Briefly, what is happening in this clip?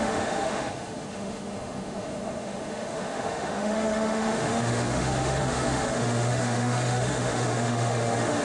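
LG Inverter Direct Drive washer-dryer turning its drum in the wash cycle, the motor humming under the swish of water and a soaked duvet. A short turn comes first.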